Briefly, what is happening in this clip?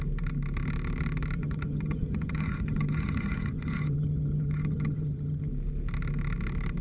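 A small off-road vehicle's engine running at a steady, even pitch as it drives along a snowy trail, heard close up from a camera mounted on its hood.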